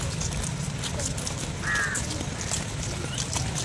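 Footsteps of a group walking on a brick path, many light steps, with a single short call about halfway through.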